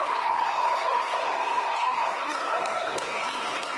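Fight crowd cheering and yelling, with long held shouts, then clapping breaking out in the second half.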